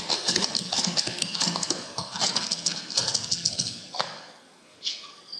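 Computer keyboard being typed on, rapid clicking keystrokes that stop about three and a half seconds in, followed by a few separate key or mouse clicks.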